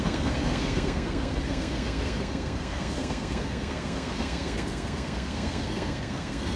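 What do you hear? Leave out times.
Freight cars rolling past: a loud, steady rumble of steel wheels on rail, with repeated clacks as the wheels cross rail joints.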